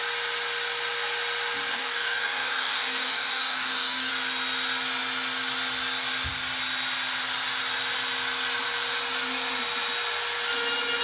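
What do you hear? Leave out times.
Shapeoko XL CNC router with its Carbide 3D trim router spinning with a steady high whine while milling dowel holes in a pine board.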